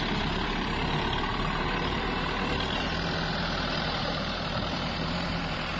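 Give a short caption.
Kubota M6040SU tractor's diesel engine running under load as its front blade pushes mud, with the engine note rising and falling several times.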